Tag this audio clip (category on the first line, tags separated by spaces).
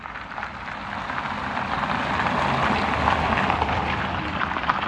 Sound effects > Vehicles
driving vehicle electric